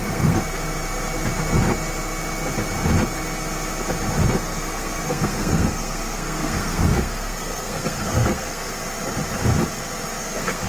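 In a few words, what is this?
windscreen wiper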